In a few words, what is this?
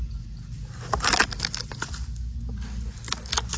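wood scraping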